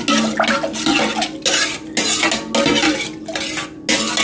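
A metal spoon stirring liquid in a small stainless steel pot, clinking and scraping against the sides in an irregular run of knocks.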